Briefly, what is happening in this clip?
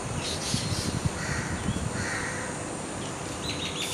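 Birds calling in the open.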